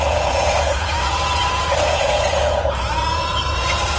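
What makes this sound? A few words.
RC excavator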